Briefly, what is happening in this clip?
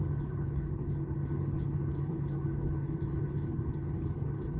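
Boeing 737-800 cabin noise while taxiing: the CFM56-7B turbofans running at low thrust give a steady low hum and rumble.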